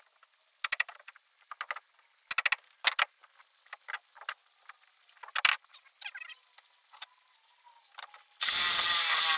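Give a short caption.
A string of sharp clicks and knocks from hand tools working at the boat's floor.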